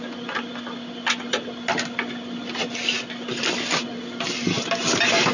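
Light scattered clicks and taps of metal parts as a chrome tube guard is set over a tube amplifier's valves and the amp is handled, busier near the end. A faint steady hum runs underneath and stops about three-quarters of the way in.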